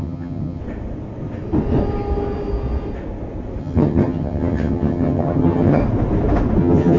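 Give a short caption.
Interior running sound of a JR Hokkaido 733 series electric train, heard from a motor car: a steady rumble with wheels clicking over rail joints as the train approaches a station stop.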